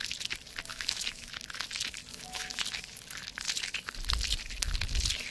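Soap foam crackling and popping on the ears of a binaural dummy-ear microphone as fingers work the lather, a dense run of tiny pops. A low rubbing rumble of hands against the microphone comes in about three and a half seconds in and lasts about a second.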